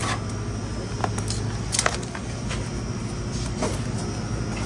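Steady low hum and rumble of a shop's room tone, with scattered light clicks and knocks from a handheld recording on the move.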